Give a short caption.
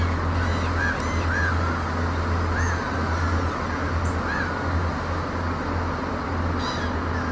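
Irish Rail 29000 class diesel multiple unit pulling away from a station, its engines giving a steady low drone.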